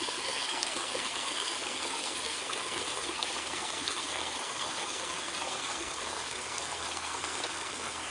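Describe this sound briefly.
Water trickling steadily over stones and pebbles in a small man-made garden creek.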